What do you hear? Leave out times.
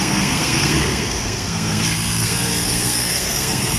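Roadside street noise: vehicles passing steadily, with a horn sounding now and then.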